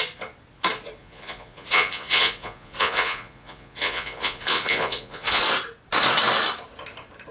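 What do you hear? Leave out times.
Metallic clinks and rattles of a bolt, a frame bracket and hand tools being handled against a steel frame and workbench. They come in irregular bursts with quiet gaps between.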